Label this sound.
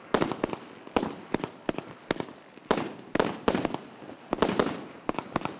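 fireworks cake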